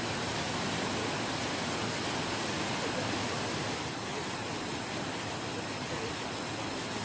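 Niagara Falls: the steady rush of a very large waterfall, a dense, even noise with no breaks.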